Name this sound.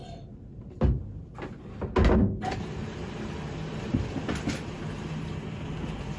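washing machine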